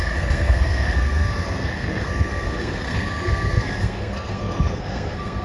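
Vehicle backup alarm beeping steadily, about one beep a second, over a low rumble, with a higher steady tone that fades out about four seconds in.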